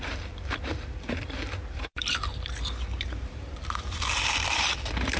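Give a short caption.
Freezer frost crunching in a fast, irregular run of crisp crackles.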